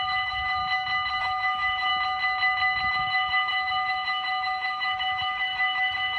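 Dutch railway level-crossing warning bell ringing rapidly and steadily, several pitches struck together at about eight strokes a second. It sounds with the flashing red light as the crossing's warning that a train is coming and the barriers are closing.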